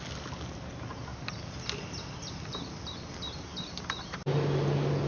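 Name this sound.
cooking pot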